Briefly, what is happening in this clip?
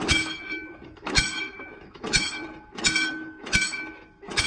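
Warning bell of an old cable-operated mechanical railway crossing gate, struck over and over with a ringing clang as the barriers are lowered.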